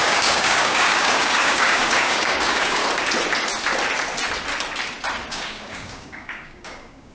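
Audience applauding award winners, a steady patter of many hands clapping that thins out and dies away over the last couple of seconds.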